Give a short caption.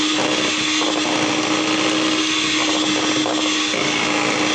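Electric hand mixer running at a steady speed, its twin wire beaters churning thick cake batter in a steel bowl as milk is beaten in. Its motor gives one steady hum, with irregular short clatters from the beaters in the batter.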